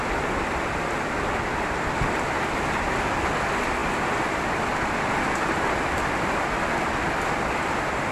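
Heavy rain pouring steadily onto potted plants and a tiled patio, an even, unbroken hiss.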